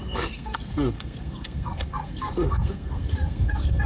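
Farmyard fowl calling: a few lower falling calls early on, then a quick run of short calls, several a second, through the second half, over a low rumble with a thump just under three seconds in.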